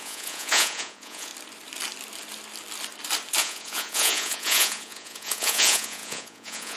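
Tissue packing paper rustling and crinkling as it is pulled and unwrapped by hand in a cardboard box, in about half a dozen separate handfuls.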